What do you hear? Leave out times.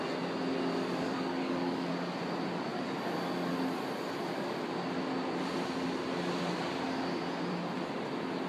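São Paulo Metro train running along the platform in the underground station: a steady rumble of wheels and running gear with a faint hum that comes and goes.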